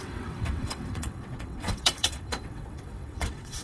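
Scattered light metallic jangling and clicks over the low rumble of a handheld phone being moved about.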